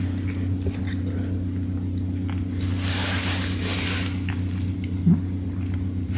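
Domestic cat purring steadily while being stroked, with a few soft brushing or breathy noises and one brief tiny chirp about four and a half seconds in.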